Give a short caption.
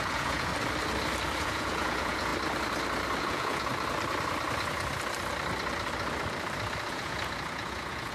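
Scania P380 truck's diesel engine running at idle, steady throughout.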